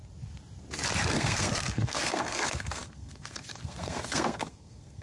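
Crinkling and rustling of plastic as things are handled in a rusty metal file cabinet drawer packed with bottles, cans and bags, in two bouts about one and three and a half seconds in. Wind rumbles on the microphone at the start.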